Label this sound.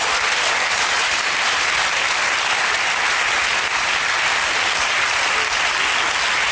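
applause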